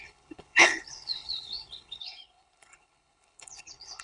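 Small songbirds singing in roadside trees: a falling run of high chirping notes, then more chirps near the end. A single sharp, loud sound about a second in stands out above the birdsong.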